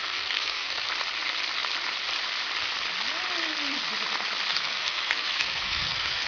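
Splash pad water jets spraying up and splashing back onto the wet pad surface, a steady hiss. A brief rising-then-falling voice sounds about three seconds in.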